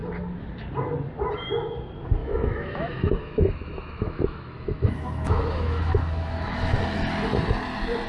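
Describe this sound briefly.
Street ambience: voices of people talking nearby and a motor vehicle running.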